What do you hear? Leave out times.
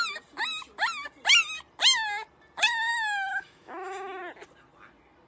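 Puppy whining and yipping.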